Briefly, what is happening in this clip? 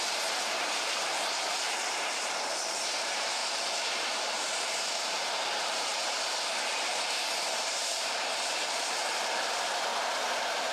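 Turboprop engines of a small twin-engine passenger plane running steadily as it taxis and turns to line up for takeoff, a loud even rushing drone.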